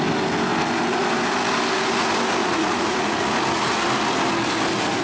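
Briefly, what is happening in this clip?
A pack of street stock race cars running at racing speed, several engines sounding at once, their pitch rising and falling as the cars go through the turns. The sound is loud and continuous.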